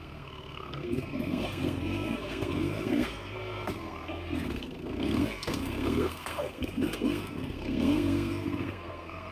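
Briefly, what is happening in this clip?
Dirt bike engine on slow, technical single track, revving up and dropping back again and again as the throttle is worked, with scattered knocks and clatter.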